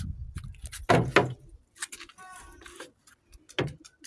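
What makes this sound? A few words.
pigeon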